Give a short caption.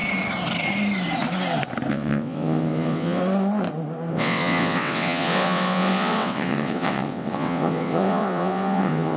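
Škoda Fabia R5 rally car's turbocharged four-cylinder engine, revved hard at speed, its pitch climbing and dropping sharply with gear changes, over several separate passes.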